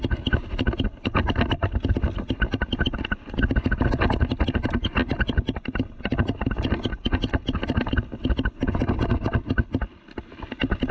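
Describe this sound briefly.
Mountain bike rattling and clattering as it rides down a dirt trail.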